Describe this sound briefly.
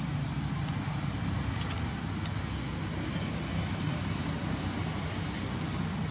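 Steady outdoor background noise: a low rumble under a constant high-pitched hiss, with no clear calls or knocks.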